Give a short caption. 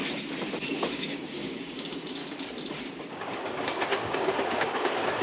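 A train running over the rails.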